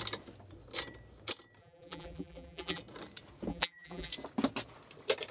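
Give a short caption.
Steel rods and plastic parts of an Anet A8 3D printer kit being handled and fitted together by hand, making a run of irregular clicks, clacks and rattles.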